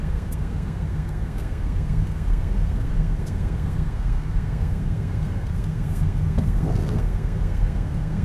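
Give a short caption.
Car cabin rumble from the engine and tyres while driving on a snow-covered road.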